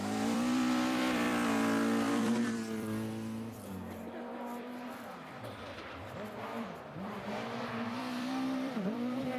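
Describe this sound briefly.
Rally cars driven hard on a snow-covered stage. The engines rev high and the pitch rises and drops repeatedly as the drivers shift and lift.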